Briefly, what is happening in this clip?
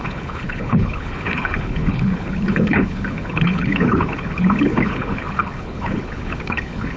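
Paddles dipping and pulling through the water beside a racing canoe, with water splashing and trickling along the hull in an even rhythm of strokes. A few louder low knocks sound now and then.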